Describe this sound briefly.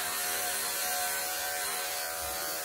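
Wahl professional electric pet clippers running steadily with a constant electric hum while trimming the long bib fur on a cat's chest.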